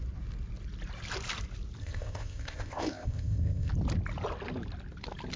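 Wind and water around a kayak at sea: a steady low rumble of wind on the microphone and lapping water, broken by a few short knocks and clatters as a fish and fishing gear are handled on the kayak.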